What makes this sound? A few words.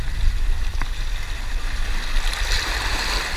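sea water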